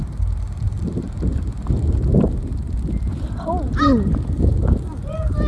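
Wind rumbling on the microphone, with a short child's shout that falls in pitch about three and a half seconds in.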